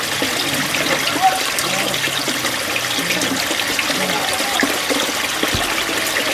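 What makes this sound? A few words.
stream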